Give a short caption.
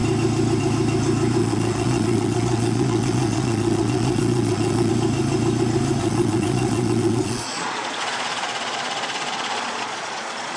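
Four-stroke outboard motor running at a steady idle with its cowling off.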